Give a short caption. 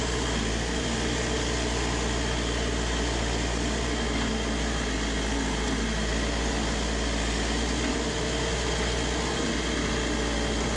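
New Holland B95 backhoe loader's diesel engine running steadily under load while the front loader bucket pushes dirt.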